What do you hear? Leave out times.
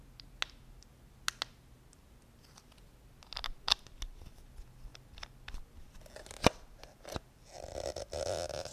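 Hands handling small plastic cosmetic containers and a plastic toy cup: scattered sharp clicks and taps.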